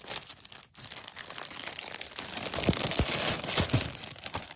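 Thin plastic bag crinkling and rustling as it is handled and pulled off a new calendar, loudest about three to four seconds in with a few sharp crackles.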